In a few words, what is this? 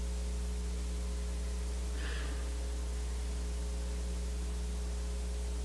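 mains hum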